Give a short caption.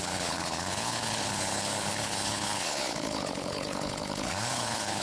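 ECHO two-stroke chainsaw running.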